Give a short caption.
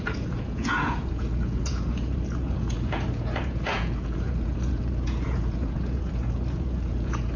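Eating and drinking sounds: wet swallowing and mouth noises, with scattered sharp clicks of chopsticks against a stainless steel pan.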